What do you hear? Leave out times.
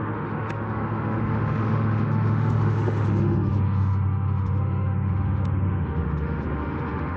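Road traffic running in a steady stream of cars and trucks.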